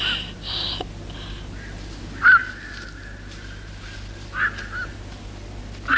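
A bird calling in short squawks, repeated every couple of seconds, over a faint steady background hum.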